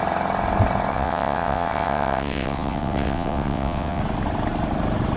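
A boat motor running steadily with an even drone. The sound changes abruptly about two seconds in.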